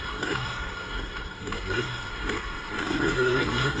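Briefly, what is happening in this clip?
ATV engines running on a trail ride, the pitch climbing and falling with the throttle.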